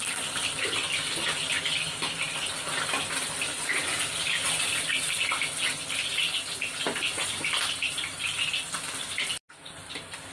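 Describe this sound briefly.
Tengra fish sizzling and crackling in hot mustard oil in an iron kadhai as they finish frying, the sizzle slowly dying down.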